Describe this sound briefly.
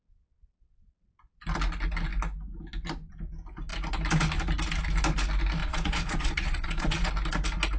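Rapid typing on a computer keyboard in several runs with short pauses, ending in one sharper, louder click.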